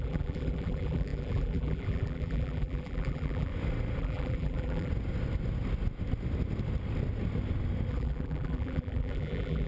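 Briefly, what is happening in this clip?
Motorcycle engine running under way, with heavy wind noise on the microphone.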